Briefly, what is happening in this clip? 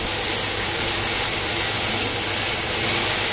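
Okra frying in oil in a nonstick pan: a steady sizzling hiss as the pieces are stir-fried.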